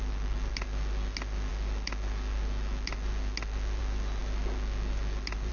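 Computer mouse button clicking seven times at uneven intervals, sharp and short, over a steady low electrical hum.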